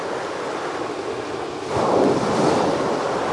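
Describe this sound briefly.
Sea waves breaking on a beach.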